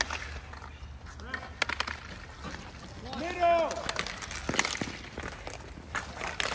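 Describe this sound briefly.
Street hockey on asphalt: a scatter of sharp clacks from sticks hitting the ball and the pavement.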